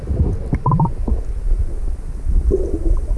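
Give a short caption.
Muffled underwater sound picked up by a camera held beneath the water: a low rumble of water moving around the housing, with bubbling gurgles and a few small knocks.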